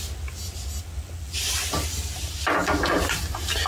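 Filter wrench turning a water-purifier interlock filter cartridge into its head to tighten it fully: a faint cluster of short clicks and rubbing from about two and a half seconds in.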